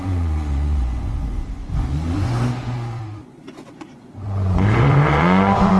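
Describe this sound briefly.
BMW G22 430i's turbocharged four-cylinder revved through a Fi valvetronic cat-back exhaust.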